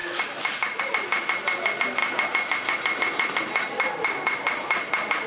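A teppanyaki chef drums metal shakers on the steel griddle: rapid, even metallic clacking at about five strikes a second, with a steady ringing tone over it.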